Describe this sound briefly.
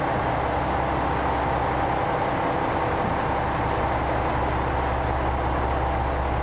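JR Shikoku 2000 series diesel railcars at a station: a standing train's diesel engine idles with a steady hum and a whine.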